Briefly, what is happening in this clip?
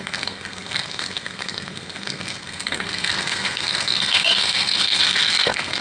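Egg-coated bread-and-potato patties sizzling and crackling as they deep-fry in hot oil in a small pan.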